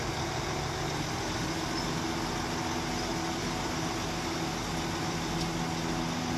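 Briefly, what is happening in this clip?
Hyundai dump truck's diesel engine running steadily under load while its hydraulic hoist raises the tipper bed.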